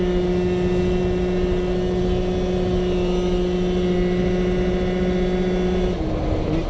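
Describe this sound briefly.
Scooter's 86cc big-bore engine running hard at a steady, high, held pitch, the CVT with 8.5 g roller weights keeping the revs constant, with wind rushing over the microphone.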